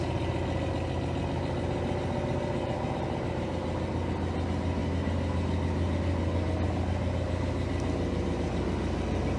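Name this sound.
boat engine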